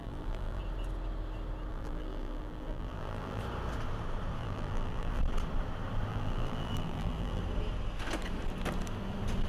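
Mercedes-Benz Citaro C2 city bus's diesel engine running at standstill, growing louder about three and a half seconds in. A few sharp clicks come near the end.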